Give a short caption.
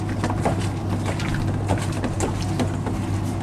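Raw chicken wings being tossed by gloved hands in a stainless steel bowl, giving a handful of scattered knocks and clinks against the metal. A steady low hum runs underneath.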